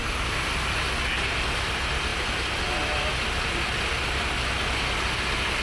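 A vehicle engine running steadily, heard as a constant low rumble under an even traffic hiss, with no sudden events.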